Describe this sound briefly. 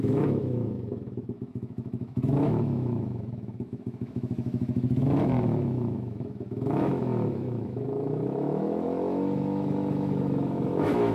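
Yamaha R15 V3's 155 cc single-cylinder engine running through an SC-branded full-system racing exhaust, revved repeatedly in short throttle blips.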